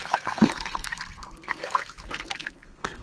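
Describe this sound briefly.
A hooked bass splashing and thrashing at the water's surface as it is reeled in on light line, with irregular splashes and water sloshing.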